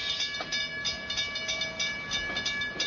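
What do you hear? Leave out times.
Freight train's boxcars rolling past a grade crossing, wheels clicking over the rails.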